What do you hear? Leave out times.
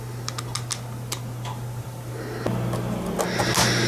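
Small plastic parts of a snowblower chute-control joystick being handled: light clicks and taps as the circuit board comes out of its housing and a small screwdriver works at the switches.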